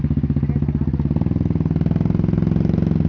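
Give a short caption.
Motorcycle engine pulling the bike up a rough dirt hairpin with a fast, even pulsing beat.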